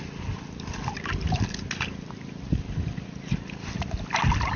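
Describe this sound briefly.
Water sloshing and splashing in irregular bursts, with trickling between them.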